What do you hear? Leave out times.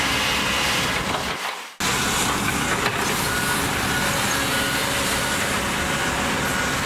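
Kobelco hydraulic excavator's diesel engine running as it digs wet mud.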